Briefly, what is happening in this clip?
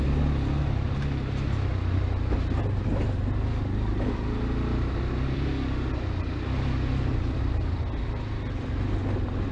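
AKT RX1 adventure motorcycle's engine running steadily while riding off-road on a dirt and rock trail.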